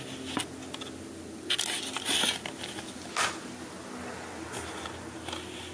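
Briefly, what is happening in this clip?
Handling noise from a handheld camera being moved and fumbled close up: scattered light clicks and rustles.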